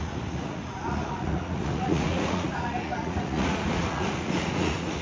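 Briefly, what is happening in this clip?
An R142 subway car running along the track, with the steady rumble and rattle of the wheels and car body.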